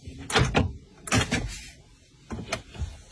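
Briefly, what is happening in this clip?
Clicks and knocks from a Range Rover's cabin switches and storage-compartment lids being pressed, opened and shut: about half a dozen separate clicks.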